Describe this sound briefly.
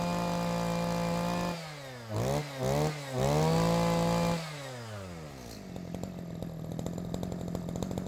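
Robin NB2510H two-stroke brush cutter engine.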